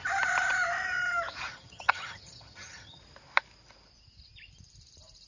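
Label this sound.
rooster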